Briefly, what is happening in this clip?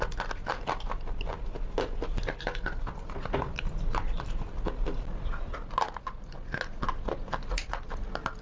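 White slate pencils being bitten off and chewed: continuous crunching made of many sharp, rapid clicks and crackles.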